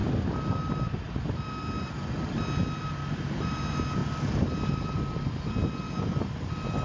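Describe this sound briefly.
Bucket truck's engine running steadily with a low hum while the Terex HR40 hydraulic boom is being stowed.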